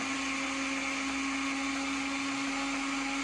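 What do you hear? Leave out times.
Electric countertop blender motor running, grinding cooked mushroom sauce into a thin paste.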